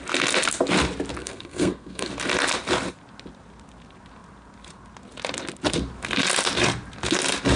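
Fishbowl slime packed with plastic fishbowl beads being squished and stretched by hand, crunching and crackling in bursts, with a pause of about two seconds in the middle.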